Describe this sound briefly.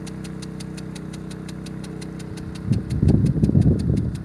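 A 5-horsepower petrol engine driving the irrigation pump runs steadily.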